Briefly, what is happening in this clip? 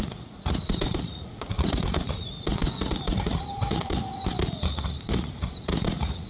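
Fireworks display.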